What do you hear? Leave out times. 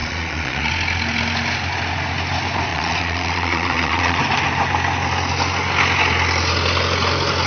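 Heavy construction machinery's diesel engine running steadily with a low, even drone.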